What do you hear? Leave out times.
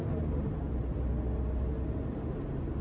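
A city bus under way, heard from inside: the engine and drivetrain give a steady low rumble.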